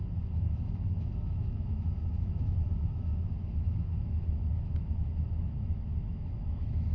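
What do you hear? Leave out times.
Škoda EJ575 electric multiple unit running on the line, heard from inside the carriage.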